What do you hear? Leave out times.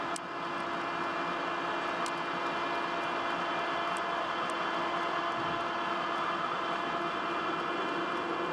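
Old belt-driven metal lathe running steadily, a hum of several steady tones from its motor, belts and gearing.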